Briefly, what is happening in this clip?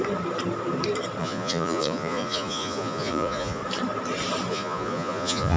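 Noodles being eaten with forks from steel plates: small clicks and scrapes of the forks on the plates and quiet chewing.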